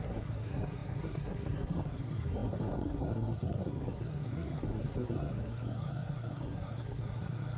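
A vehicle's engine running at a steady speed while travelling along a road, with a constant low hum and rough road and wind noise over it.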